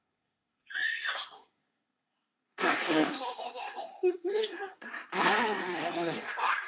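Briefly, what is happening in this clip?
Mouth raspberries blown lips-to-lips between a father and his baby.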